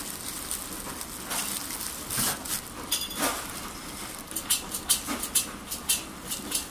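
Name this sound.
plastic bag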